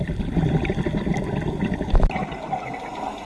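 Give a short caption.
A scuba diver breathing through a regulator, heard underwater.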